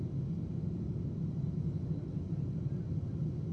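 Steady, deep cabin drone of an Airbus A350-900 climbing after takeoff, heard inside the cabin from a window seat: its Rolls-Royce Trent XWB engines and the air rushing past the fuselage make one even roar with no changes.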